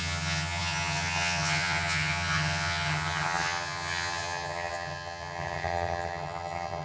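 Vintage propeller bomber's piston engines droning at high power with a low, throbbing propeller note, fading as the plane rolls away down the runway.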